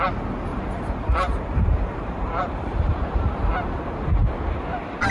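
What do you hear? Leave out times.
A goose honking in flight.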